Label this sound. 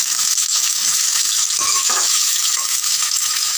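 frying onions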